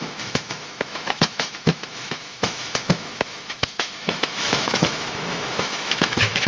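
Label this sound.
pops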